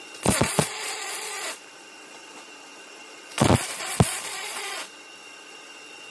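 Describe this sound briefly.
Welding arc crackling and buzzing in short bursts.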